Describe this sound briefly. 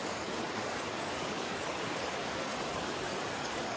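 Floodwater rushing steadily across a paved street, a constant even rush of water.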